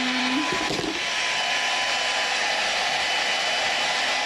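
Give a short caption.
Handheld electric hair dryer blowing steadily while drying a child's hair.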